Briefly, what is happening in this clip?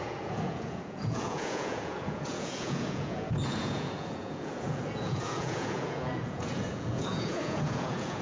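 Squash ball struck by rackets and thudding off the court walls and floor in repeated sharp impacts, with voices in the background.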